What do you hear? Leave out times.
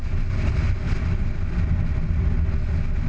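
Car engine running steadily while driving along a wet road, with a low engine hum under a constant rush of road noise.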